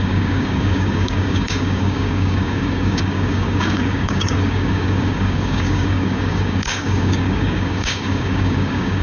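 Plastic phone cases being handled: scattered sharp clicks and taps, the loudest about one and a half seconds in and two more about six and a half and seven and a half seconds in, over a steady low hum.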